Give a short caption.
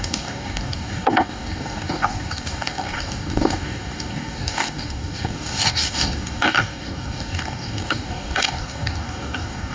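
Knife work and handling of a raw whole chicken on a cutting board: scattered knocks and taps of the blade and carcass against the board, with short stretches of wet, crackly rustling as the meat is cut and pulled apart. A few sharp knocks stand out.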